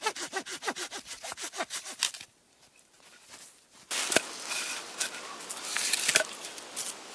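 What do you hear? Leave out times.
Hand saw cutting dead branches with quick back-and-forth strokes, in several runs broken by short pauses.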